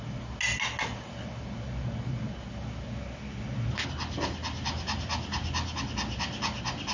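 Three sharp clicks about half a second in and another near halfway, then a Maltese dog panting in a quick, even rhythm through the second half.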